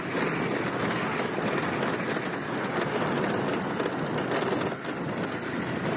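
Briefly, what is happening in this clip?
Motorized two-wheeler being ridden along a street: a steady rush of wind and road noise with the engine running underneath.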